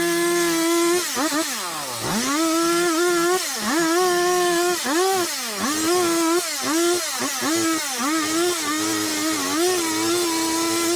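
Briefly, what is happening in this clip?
Stihl two-stroke chainsaw cutting into a carving log at high revs.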